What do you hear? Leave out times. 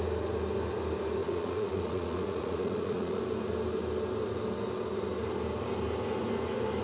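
Dense, steady drone of held resonant tones over a rumbling noise.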